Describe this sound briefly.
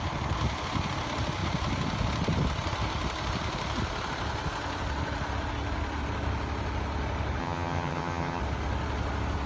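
Fire engine's diesel engine idling with a steady low hum.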